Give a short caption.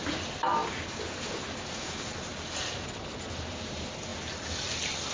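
Water from a handheld salon shower sprayer running over long hair and splashing into a shampoo basin, with hands working through the wet hair.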